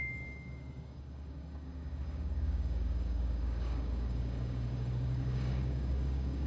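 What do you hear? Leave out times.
Lorry engine running with a steady low drone and road noise, heard from inside the cab.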